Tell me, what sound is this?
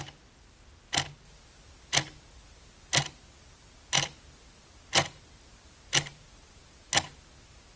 Sound effects > Objects / House appliances
Date YMD : 2025 July 12 Location : Albi 81000 Tarn Occitanie France. Sennheiser MKE600 P48, no filter. Weather : Processing : Trimmed in Audacity.